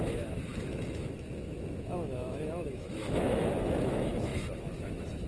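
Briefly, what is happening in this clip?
Steady low rumble of wind buffeting the action camera on a moving chairlift, with muffled, indistinct voices of the riders coming through now and then.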